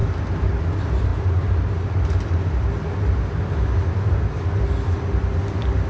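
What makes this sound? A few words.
machine hum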